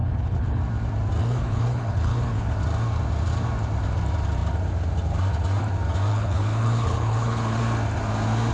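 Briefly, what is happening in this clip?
Snowmobile engine running on the move.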